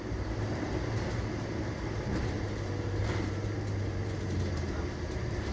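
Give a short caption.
Interior of a Volvo B12BLE city bus under way: its diesel engine runs steadily, its pitch stepping up and down with the gear changes and the stop-start traffic, over a faint steady whine.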